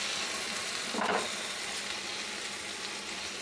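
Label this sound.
frying food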